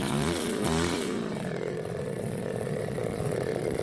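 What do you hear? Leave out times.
Small two-stroke New West 628 chainsaw cutting through a mahogany log, its engine speed rising and falling as the chain bites.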